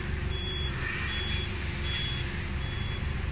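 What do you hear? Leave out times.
Forklift engine running steadily while it lifts and carries a heavy bale.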